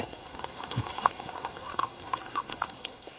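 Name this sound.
coffee press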